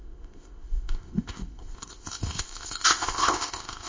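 Foil trading-card pack being torn open and crinkled by hand. It is loud and crackly from about two seconds in, after a few light clicks of cards being handled.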